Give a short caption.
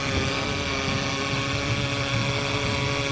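Seam welder running along an aluminium pontoon tube seam: a steady welding hiss with a steady hum underneath.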